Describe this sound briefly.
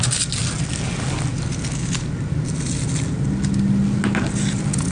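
Foliage and dry flower stems being handled and tucked into an arrangement: rustling and crackling, with scattered sharp clicks, over a steady low hum.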